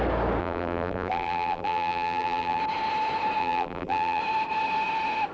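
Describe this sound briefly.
Steady road-traffic noise.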